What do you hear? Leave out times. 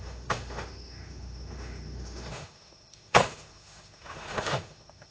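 A steady, high-pitched insect trill, with irregular sharp knocks, taps and rustles throughout.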